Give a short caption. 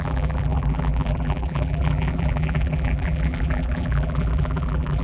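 Drag-race car engines running loudly and steadily. Race cars run down the strip.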